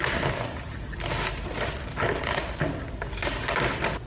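Gift wrapping: wrapping paper crinkling and rustling over a cardboard box, with sticky tape pulled from its roll and pressed down, as a run of sharp, uneven crackles, loudest near the end. The room is echoey, and the noise is far from quiet.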